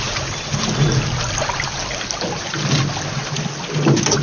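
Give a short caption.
Wind buffeting the camera microphone in uneven gusts, with water slapping against an aluminium float as the floatplane drifts up to a dock.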